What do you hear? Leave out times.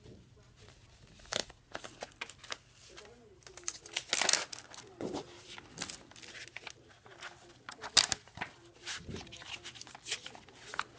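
Paper sheets and a folder being handled and shuffled: irregular rustling and crinkling with sharp bursts.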